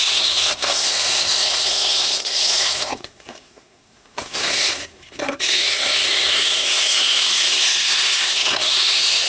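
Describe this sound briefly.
Scissors cutting through a long sheet of thin paper along a metal ruler: long continuous cuts with a steady rasping hiss, broken by a few short pauses.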